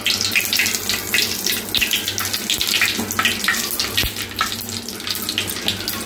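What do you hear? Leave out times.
Mustard seeds spluttering in hot oil in a metal pan.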